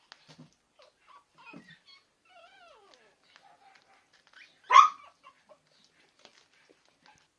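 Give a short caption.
Shih tzu puppies yapping.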